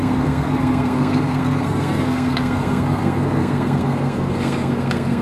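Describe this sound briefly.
Nissan Diesel KL-UA452KAN city bus running along, its diesel engine note shifting in pitch as it drives.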